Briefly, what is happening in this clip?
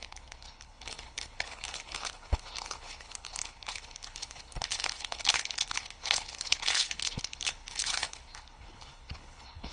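Small clear plastic parts bag crinkling in gloved hands in irregular bursts as it is handled.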